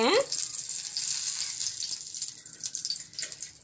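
A steady high hiss, with a voice finishing a word at the very start.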